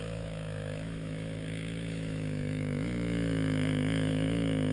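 Dirt-bike engine running steadily at low revs, with small rises in pitch about a second in, around three seconds and near the end, growing slightly louder.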